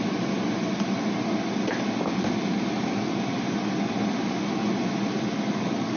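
Chopped mushrooms sizzling in a nonstick frying pan over a gas burner, a steady hiss, with a few sharp clicks around one and a half seconds in.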